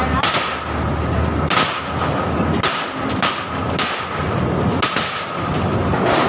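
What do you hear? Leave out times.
Crowbar and sledgehammer blows on a wooden-framed panel as it is broken apart.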